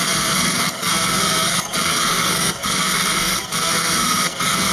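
Router motor driving a CNC lathe add-on, spinning a cold-rolled steel bar while a brazed carbide tool takes roughing passes. A steady hum that dips briefly about once a second.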